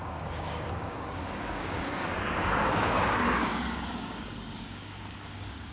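A car passing close by: its tyre and engine noise swells to a peak about two and a half seconds in, then fades, the pitch dropping as it moves away.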